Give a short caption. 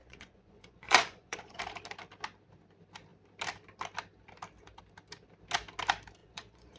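Irregular plastic clicks and clacks from a DX Fever Slot Raise Buckle toy being handled, with its slot reels turned to new symbols.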